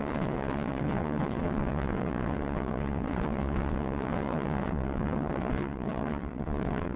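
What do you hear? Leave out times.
Distant rocket artillery salvo firing.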